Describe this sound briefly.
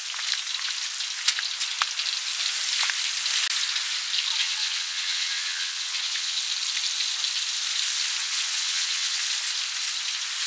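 Battered duck pieces deep-frying in hot oil in a wok.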